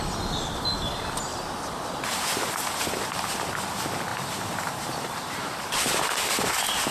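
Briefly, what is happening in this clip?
Footsteps of a man walking in boots along a stone path and across grass, with small birds chirping. The background changes abruptly a few times as one shot gives way to the next.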